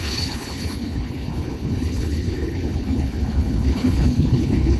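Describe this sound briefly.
Freight cars of a long mixed freight train rolling past close by: a steady rumble of steel wheels on rail, with thin squeals from the wheels coming and going. The noise dips briefly a few times.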